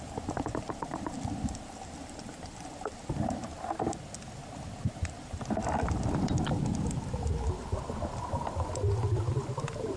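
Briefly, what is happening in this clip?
Underwater sound picked up by a diver's camera: scattered clicks and knocks over a faint, steady hum.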